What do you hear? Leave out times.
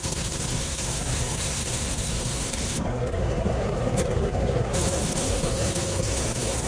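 Air spray gun hissing as automotive paint is sprayed, stopping briefly several times as the trigger is released and picking up again, over a steady low hum.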